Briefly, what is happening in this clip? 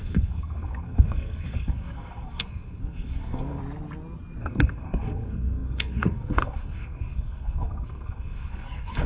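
Open-water ambience on a bass boat.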